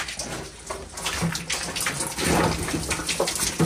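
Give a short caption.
An ox eating feed from a concrete trough, with irregular chewing, licking and crunching noises.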